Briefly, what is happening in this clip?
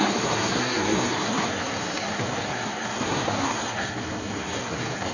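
Small sea waves washing against the rocks at the shoreline.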